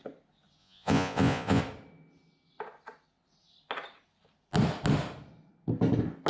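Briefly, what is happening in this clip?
Hammer striking a chisel held against a rusted seat bolt in a plywood boat floor board: sharp blows in quick groups of two or three, a couple of them leaving a brief metallic ring.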